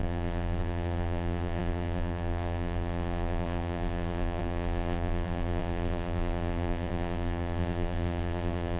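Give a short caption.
Écureuil helicopter in flight, heard from inside the cockpit: a steady low drone of rotor and engine with a thin, high turbine whine above it.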